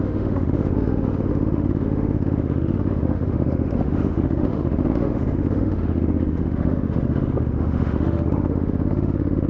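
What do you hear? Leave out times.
Honda CRF1100L Africa Twin's parallel-twin engine running steadily at low speed as the bike climbs a loose, rocky gravel track. Stones knock and rattle under the tyres now and then, and the engine note dips briefly a few times.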